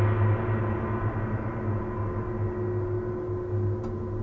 Havnevej, Struer, Danmark - Using an old empty oil tank as an instrument to create sounds
Using an empty oil tank as an instrument to create sounds. Throwing metal parts into the tank, knocking on sides etc. The tanks/silos are situated at the old industrial part of Struer harbor. Sound recorded with Zoom H5 recorder.